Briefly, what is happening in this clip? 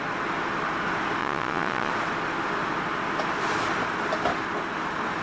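Mitsubishi Fuso Rosa minibus's four-cylinder diesel engine idling steadily, a constant even hum with no change in pitch.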